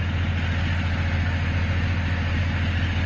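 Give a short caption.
Semi truck's diesel engine idling steadily, a deep even rumble.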